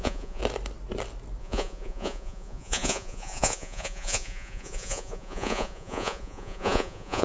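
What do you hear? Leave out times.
Ice coated in matcha powder being bitten and crunched, a rapid run of sharp cracks and crunches.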